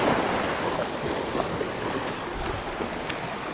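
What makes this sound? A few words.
waves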